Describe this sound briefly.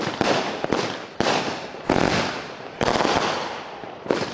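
Consumer multi-shot firework cake firing aerial shells in quick succession.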